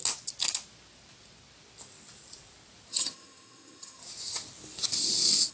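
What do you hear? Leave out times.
Small handling noises of hand embroidery: several sharp clicks and crinkles from a foil-and-plastic tablet blister pack and the thread being worked.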